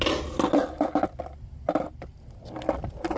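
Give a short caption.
Skateboard wheels rolling on smooth concrete.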